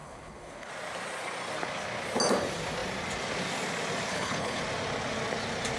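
Forklift engine running, growing louder over the first couple of seconds and then steady, with one short sharp sound about two and a half seconds in.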